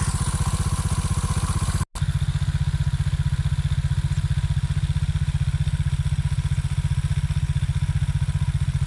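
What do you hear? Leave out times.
Beta Alp 200's single-cylinder four-stroke engine idling steadily.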